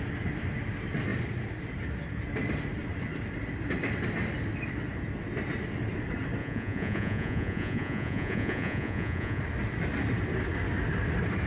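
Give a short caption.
Intermodal freight train cars rolling past.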